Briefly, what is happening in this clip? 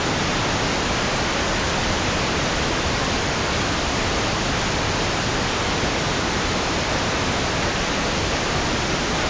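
Loud, steady static hiss from an analog FPV video receiver with no signal: nothing is coming in from the quad's video transmitter. The hiss is even and unbroken.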